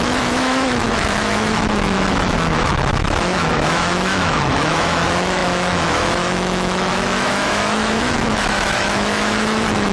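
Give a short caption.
Skoda Fabia rallycross car's engine heard from inside the cabin while racing, running hard. Its pitch climbs and drops several times as the driver accelerates, shifts and lifts, over steady road noise.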